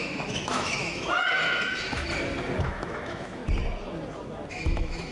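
Badminton rally heard faintly in a large hall: a few sharp racket strikes on the shuttlecock and low thuds of footfalls on the court, spaced a second or so apart.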